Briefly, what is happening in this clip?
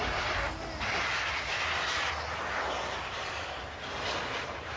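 Jet engine noise from a FedEx Boeing 757 skidding down the runway in a crash landing: a loud rushing noise that swells and eases several times.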